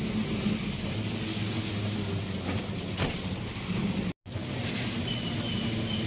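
Auto-rickshaw engine running steadily as it drives on a wet road, heard from inside the open passenger cab, over a steady hiss. The sound cuts out for a moment a little past halfway.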